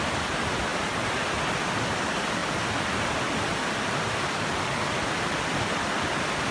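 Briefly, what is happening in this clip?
Shallow river rushing over rocks and boulders in rapids: a steady, unbroken rush of water.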